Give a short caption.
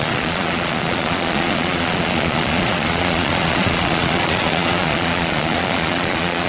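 Sea surf breaking on a beach.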